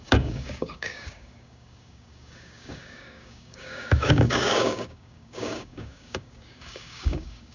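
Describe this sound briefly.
A few thumps and rustles close to the microphone.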